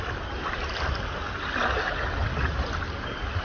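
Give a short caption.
Small wavelets lapping and washing up on a sandy bay shore, each wash a short swell of hiss, over a steady low rumble of wind on the microphone.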